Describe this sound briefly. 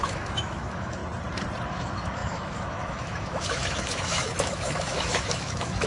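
Water sloshing and splashing against the side of a boat as a large blue catfish is held in the river and let go. A steady low rumble runs underneath.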